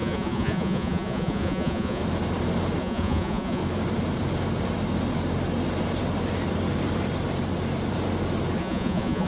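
Cessna 172's piston engine and propeller droning steadily, heard from inside the cabin on final approach to landing.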